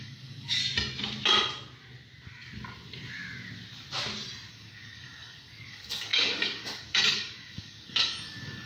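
Steel tyre irons clanking and scraping against the steel rim of a light truck wheel as the tyre bead is levered off: irregular sharp metallic clanks with a short ring, bunched most closely a little after the middle.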